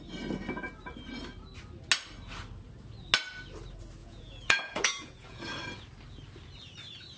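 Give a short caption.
Sledgehammer blows on a red-hot leaf-spring steel bar lying on an anvil, forging it into an axe head.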